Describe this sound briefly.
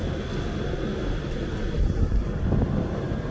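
Outdoor central air-conditioning condensing unit starting up on its newly fitted three-pole contactor.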